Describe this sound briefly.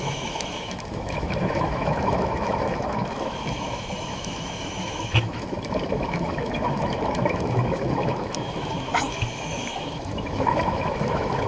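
Scuba regulator breathing heard underwater.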